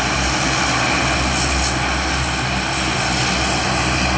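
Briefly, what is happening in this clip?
A Lockheed C-130 Hercules's four turboprop engines running steadily as it taxis: an even propeller drone with a low hum.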